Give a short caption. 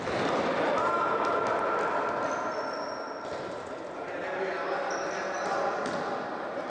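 Futsal game in an echoing sports hall.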